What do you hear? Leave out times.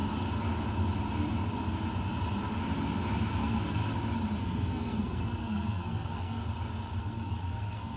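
Car engine and road noise heard from the moving car itself while driving slowly.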